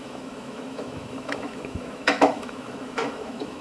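A few small plastic clicks from the monitor's rear OSD joystick and buttons being pressed, the clearest a quick pair about two and a half seconds in.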